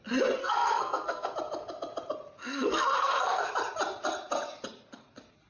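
A man laughing and then wailing in exaggerated mock sobs: two long outbursts, each opening on a rising cry and breaking into quick pulses.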